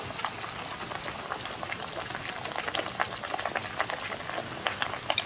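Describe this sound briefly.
Grilled tofu and meat simmering in sukiyaki broth in a pan, the broth bubbling and crackling steadily.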